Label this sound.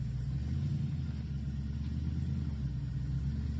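car engine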